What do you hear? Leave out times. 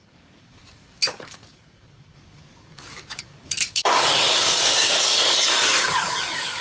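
Makita compound miter saw cutting pine boards.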